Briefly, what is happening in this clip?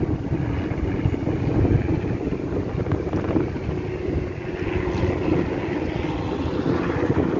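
Wind buffeting a handheld phone microphone, a steady rumble, with a murmur of people's voices in the background.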